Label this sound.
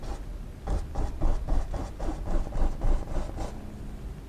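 paintbrush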